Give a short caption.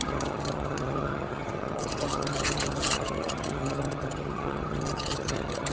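Foil trading-card pack wrappers crinkling and tearing as packs are opened by hand, in several short sharp crackles. A steady background murmur of voices runs underneath.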